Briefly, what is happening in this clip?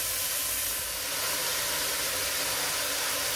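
Freshly added wet spinach sizzling and steaming in a hot enamelled cast-iron pot of fried onion: a steady hiss as the leaves' water hits the hot pot.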